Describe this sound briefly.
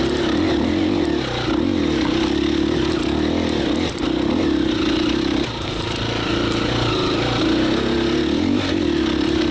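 KTM 350 EXC-F dirt bike's single-cylinder four-stroke engine under way.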